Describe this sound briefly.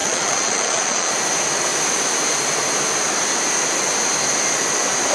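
Metrowagonmash 81-760/761 'Oka' metro train standing at the platform with its doors open, its onboard equipment giving a steady noise with a thin high whine.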